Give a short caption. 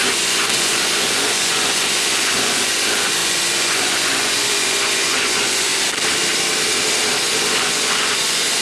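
Belt grinder running with a steel billet pressed against the belt at the contact wheel, grinding grooves into it: a steady hiss of abrasive on steel.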